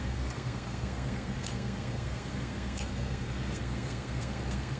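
Tailor's shears cutting through a single layer of thick suit-jacket wool, a run of short crisp snips with two louder ones about a second and a half apart.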